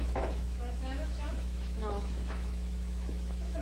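A couple of sharp knocks near the start, then faint, indistinct voices in short snatches over a steady low hum.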